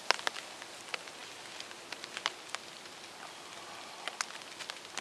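Water drops falling on wet leaf litter: scattered, irregular sharp ticks over a faint steady hiss.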